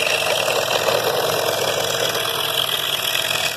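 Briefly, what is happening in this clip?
Scroll saw running with a number 5 blade, cutting through the curved cherry wall of a bowl.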